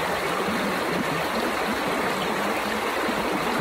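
Steady, even rushing of running water, as from a stream.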